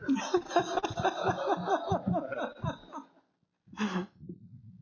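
Congregation laughing briefly, several voices together, fading out after about three seconds; a single short vocal burst like a cough follows about four seconds in.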